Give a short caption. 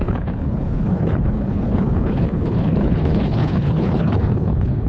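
Wind buffeting the microphone of a camera on a moving car, over a steady rumble of road and tyre noise.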